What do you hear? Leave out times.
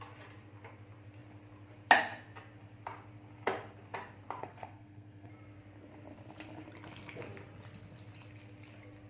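A few sharp clinks and taps of a metal can and spoon against a glass bowl on a table.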